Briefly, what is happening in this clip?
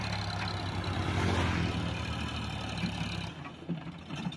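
Sonalika DI-740 III tractor's diesel engine running while pulling a loaded trolley.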